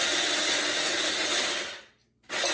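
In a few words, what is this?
food chopper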